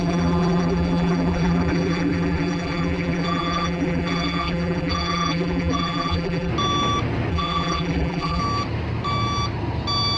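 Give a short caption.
Dump truck reversing.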